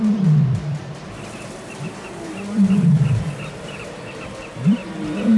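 African lions roaring: three deep, moaning calls that fall in pitch, about two and a half seconds apart, with short rising grunts between them.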